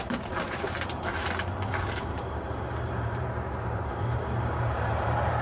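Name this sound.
ice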